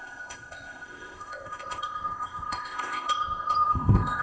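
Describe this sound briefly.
Wind chimes ringing: several chime tones overlap and keep ringing.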